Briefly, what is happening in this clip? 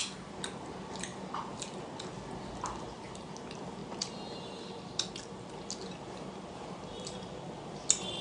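Close-up chewing and wet mouth sounds of someone eating rice and fish, with scattered small clicks and smacks over a steady low background hum.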